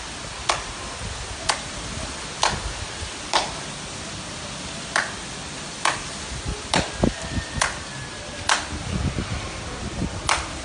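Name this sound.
hand clap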